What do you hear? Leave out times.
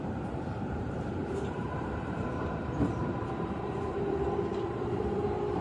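Keio Inokashira Line electric train running, heard from inside the car: a steady rumble of wheels on rail with occasional clicks over rail joints.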